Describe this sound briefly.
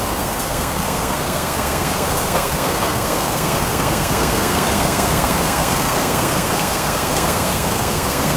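Heavy rain pouring down steadily in a short, intense storm.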